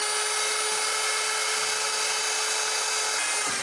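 Electric wood router's motor running at full speed with a loud, steady high whine, then winding down, its pitch falling, about three and a half seconds in as it is switched off.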